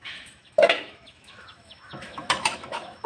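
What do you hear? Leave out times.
Metal spatula scraping and clacking against a metal karai while stirring a thick, wet mix of bottle gourd greens and dried fish.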